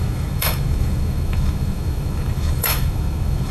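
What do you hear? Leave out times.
Sharp clicks of a small metal slide-button part and a precision screwdriver being handled and set down on a hard tabletop while an OTF knife's handle is taken apart.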